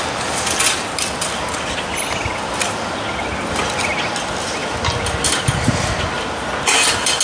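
Scattered knocks and scrapes of shovels and rakes working bare soil, with one louder knock about seven seconds in.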